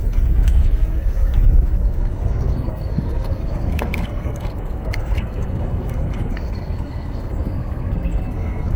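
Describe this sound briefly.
Low rumble of wind buffeting a shoulder-mounted camera's microphone while riding a bicycle.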